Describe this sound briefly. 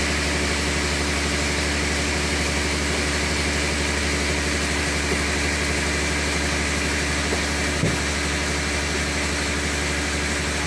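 Sawmill machinery, the large log bandsaw's drive, running steadily with a constant hum.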